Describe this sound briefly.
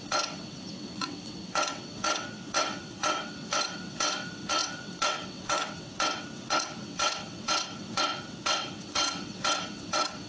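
Hand hammer striking a red-hot steel bar on a steel-plate anvil, flattening the leaf.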